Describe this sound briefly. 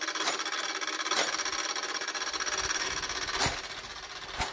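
Gamewell fire alarm telegraph system sending a box signal.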